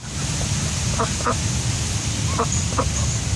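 Mallard ducks giving four short, soft quacks, two close together and then two more about a second later, over a steady low rumble.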